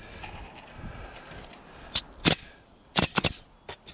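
Pneumatic roofing nailer driving nails through asphalt shingles: about six sharp shots, two a little past halfway and a quick cluster near the end.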